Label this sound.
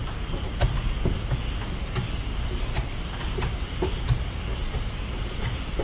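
filler spreader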